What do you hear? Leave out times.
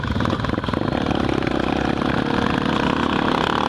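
Honda XR 250 Tornado's single-cylinder four-stroke engine running under way on a dirt trail, its revs rising and falling with the throttle.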